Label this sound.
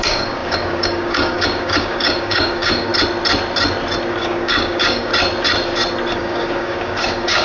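lathe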